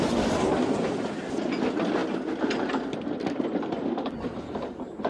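Train running along rails, wheels clattering with irregular clicks, fading away near the end.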